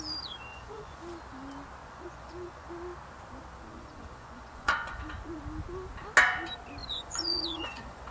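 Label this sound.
metal frame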